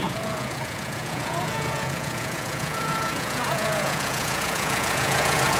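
Engine of a vintage motor vehicle running slowly, a steady low hum that grows louder as it approaches, with faint voices in the background.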